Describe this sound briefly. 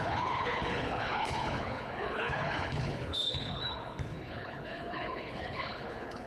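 Volleyball game in a gym: players' shouts and calls, sneakers squeaking on the hardwood floor, and several sharp hits of the ball during a rally.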